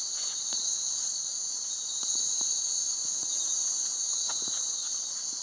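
Crickets chirping steadily in a high, unbroken chorus, with a few faint taps.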